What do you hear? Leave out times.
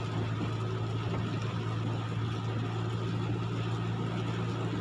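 Steady low drone of a Hino 300 truck's diesel engine heard inside the cab while cruising, over an even hiss of rain and tyres on the wet road.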